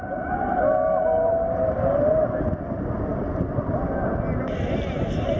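Choppy river water sloshing right at a camera held at the surface, with wind rumbling on the microphone. Faint distant voices waver over it in the first two or three seconds.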